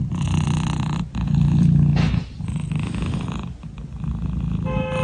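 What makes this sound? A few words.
cat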